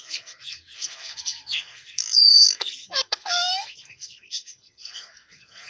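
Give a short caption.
Rose-ringed parakeet (Indian ringneck) chattering with quick chirps throughout.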